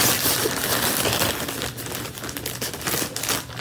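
Plastic packaging bag crinkling as it is handled and opened, loudest in the first second and a half, then lighter crinkles.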